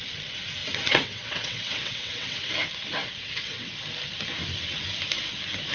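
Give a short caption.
Pieces of intestine and green chili stir-frying in a pan with seasoning just added: steady sizzling, with a spatula scraping and knocking against the pan throughout.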